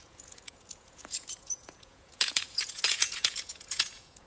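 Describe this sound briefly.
Keys and a barred metal cell gate clinking and rattling.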